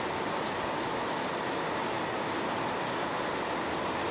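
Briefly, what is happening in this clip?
Torrential rain pouring down onto pavement and parked cars: a loud, steady hiss that does not let up.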